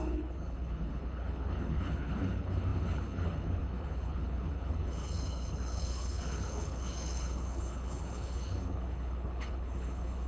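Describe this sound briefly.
Local train running on the rails with a steady low rumble.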